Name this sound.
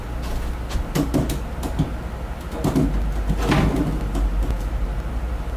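shelf panels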